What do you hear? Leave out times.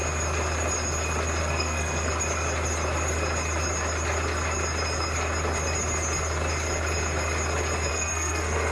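Borewell drilling rig running steadily at full noise, with water and mud gushing and spraying out of the borehole around the drill pipe. A constant low drone with a few steady high whines over a rushing hiss, unchanging throughout.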